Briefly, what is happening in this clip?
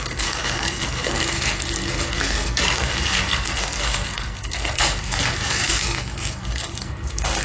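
Plastic packaging crinkling and rustling as it is handled, with small clinks and knocks, over a faint low steady hum.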